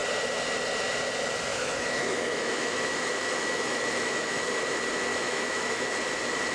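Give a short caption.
Handheld hair dryer running steadily on its high setting: a continuous rush of blown air with a thin, steady whistle above it.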